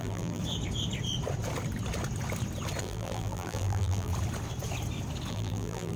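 Pool water sloshing and splashing close by as a swimmer moves through it next to the edge, with a few short bird chirps about half a second in.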